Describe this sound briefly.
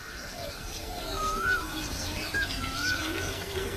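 Outdoor farm-field ambience with a low rumble and birds calling.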